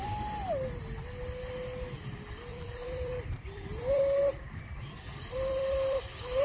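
FW Zeus RC plane's motor whining on the runway, its pitch holding steady and stepping up and down several times as the throttle is blipped, over low wind rumble.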